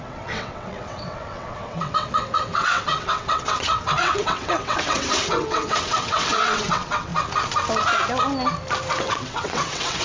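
Chickens clucking, starting about one and a half seconds in, mixed with the crinkling of a plastic bag being handled.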